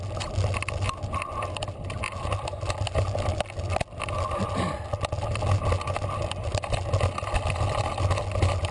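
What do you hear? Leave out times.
Mountain bike running fast down a rough dirt singletrack: wind buffeting a handlebar-mounted camera's microphone, with tyre rumble and a constant rattle and knock of the bike over rocks and roots.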